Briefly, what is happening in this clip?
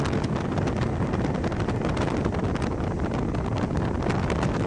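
Heavy wind rushing over the microphone from a bass boat running at speed across open water, with the boat's motor and hull noise underneath.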